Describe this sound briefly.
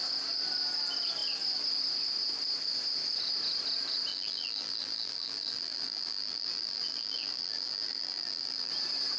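Insects trilling in a steady, high, finely pulsing chorus, with short bird calls scattered through it.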